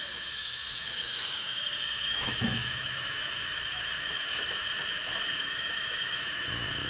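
Homemade diesel stove burner running at full flame, a steady hiss from its row of blue flame jets, with a brief thump about two and a half seconds in.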